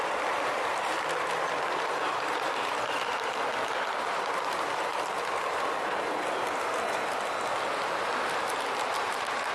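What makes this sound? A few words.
model train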